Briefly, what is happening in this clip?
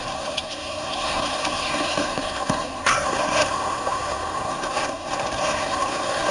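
Mountain bikes rolling over a dirt and gravel trail.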